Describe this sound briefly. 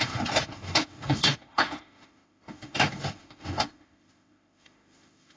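Intermittent rustling and scraping noises with a few sharp clicks, broken by stretches of dead silence.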